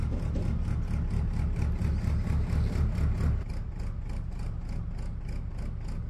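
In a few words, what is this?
engine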